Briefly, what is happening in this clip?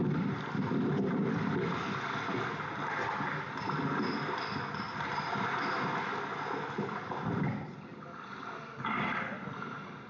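A documentary's soundtrack heard through a hall's loudspeakers: wind and water at a lakeshore, uneven and gusty.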